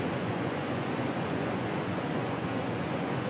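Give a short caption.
Waterfall cascade of swollen, muddy floodwater rushing over rock ledges: a loud, steady rush of water. The speaker takes the high, muddy flow for a sign of heavy rain in the forest upstream.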